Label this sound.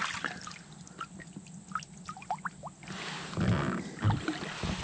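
fishing gear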